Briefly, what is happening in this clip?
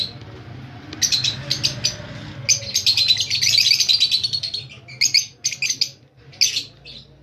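A flock of caged Fischer's lovebirds chattering.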